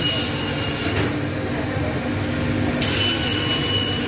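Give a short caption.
Steady ambience of a busy indoor market hall.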